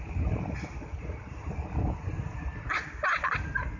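Wind noise on the microphone over surf washing onto the beach, with a few sharp, loud bursts about three seconds in.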